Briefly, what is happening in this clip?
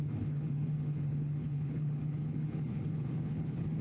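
Cabin noise of an ATR 42-600 turboprop in flight, heard beside the engine: its Pratt & Whitney Canada PW127 turboprop and six-blade propeller give a steady drone with a strong, even low hum.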